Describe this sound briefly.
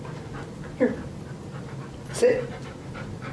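A Siberian husky panting steadily.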